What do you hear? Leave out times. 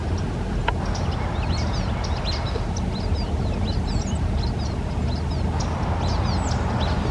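Brown-headed nuthatches giving squeaky calls: many short, high chirps in loose series.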